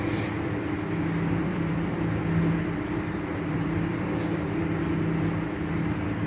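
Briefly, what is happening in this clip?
Steady low mechanical hum with a few faint clicks and knocks.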